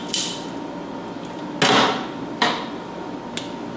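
Hand tools and wiring being handled inside a CNC machine's sheet-metal control cabinet: a few sharp clicks and snaps, with a louder clattering rustle about two seconds in and another sharp click just after.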